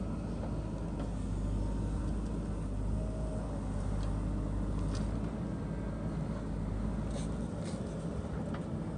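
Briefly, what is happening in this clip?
JCB 3DX backhoe loader's diesel engine running steadily under load while the backhoe bucket digs and scrapes earth and stones, with scattered sharp knocks.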